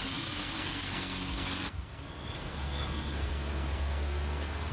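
Street traffic noise: a steady hiss of passing vehicles that changes abruptly about two seconds in, followed by a low engine rumble from about three seconds in.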